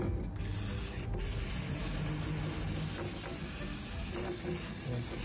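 Aerosol spray can fired through its straw nozzle: a short burst, a brief break, then a long steady hiss of about four seconds. A couple of sharp clicks come just before the spraying.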